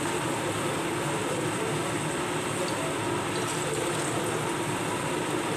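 Steady whirring hum of a kitchen range hood fan over sweet potato slices sizzling in frying oil, with a few faint light clicks of a spatula in the pan about two and a half to three and a half seconds in.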